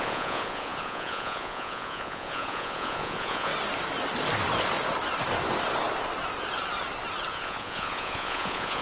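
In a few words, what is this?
sea waves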